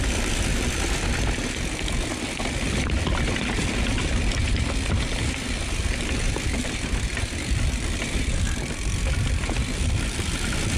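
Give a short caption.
Mountain bike riding down a dirt downhill trail: tyres running over the dirt and the bike rattling over bumps, with many short knocks and a steady low rumble of wind on the microphone.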